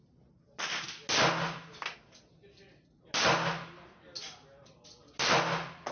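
A .38 Super pistol firing three shots about two seconds apart, each a sharp crack with a short ringing tail. A quieter bang comes just before the first shot, and small clicks fall between the shots.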